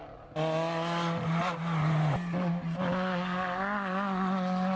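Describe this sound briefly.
Rally car engines at high revs on a tarmac stage, several cars in turn, each engine climbing and dropping in pitch through the gears.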